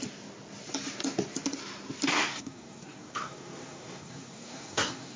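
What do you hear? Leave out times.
Keys of an Apple Magic Keyboard pressed in short irregular runs of soft clicks, mixed with taps of a stylus on a pen display.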